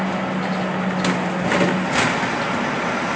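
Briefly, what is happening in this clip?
Leyland National Mk1 bus's Leyland 510 engine and running gear heard from on board as the bus drives along, with a steady droning note.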